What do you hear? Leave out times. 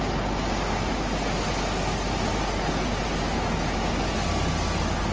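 WashTec gantry car wash running over a car: a steady rush of water spray and spinning brushes over a low motor hum.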